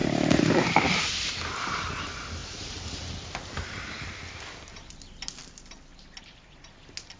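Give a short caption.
A couple's breathing, sighs and whispers close to the microphone.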